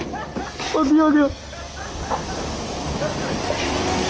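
Pressure washer spraying water onto a metal grating, a steady hiss that builds and grows louder through the second half.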